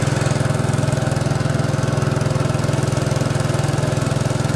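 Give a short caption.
The small engine of a wooden river boat running steadily as the boat travels under way. It gives a constant low hum with a buzzing, mower-like tone, its pitch shifting slightly a few times.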